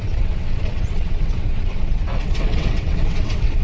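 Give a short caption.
Inside the cab of a Mahindra Bolero pickup driving slowly over a rough gravel road: a steady low rumble of engine and tyres, with rattling and occasional knocks from the cab as it jolts over the uneven surface.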